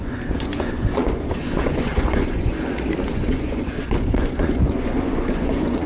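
Marin Mount Vision 8 mountain bike rolling fast down a dirt singletrack: steady tyre noise on the dirt with scattered clicks and rattles from the bike over bumps.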